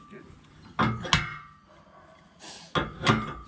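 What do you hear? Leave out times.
Adjustable wrench (shifter) clinking against the steel tow-ball nut and mounting bracket as the tow ball is tightened onto its plate.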